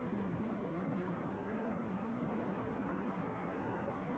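Jet airliner engines running at an airfield: a steady, unchanging rumble with no rise or fall.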